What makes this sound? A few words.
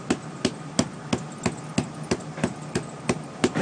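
tapping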